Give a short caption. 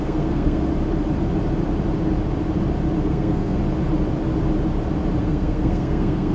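Cabin noise of a Boeing 777-300ER in its climb after takeoff: its GE90 engines and the rushing air outside make a loud, steady drone with a constant low hum.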